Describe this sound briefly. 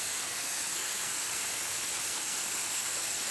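Mountain stream running over rock slabs and small cascades: a steady, even rush of water.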